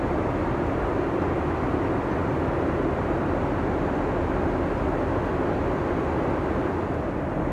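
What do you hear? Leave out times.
Steady cabin noise of a Boeing 747-8 in cruise: an even rush of airflow and engine noise.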